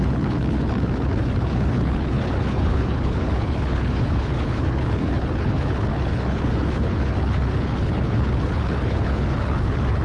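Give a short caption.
Beechcraft Bonanza B35's flat-six piston engine and propeller running steadily in cruise flight, heard from a camera mounted outside the airframe. The engine drone is mixed with a heavy rush of wind over the microphone.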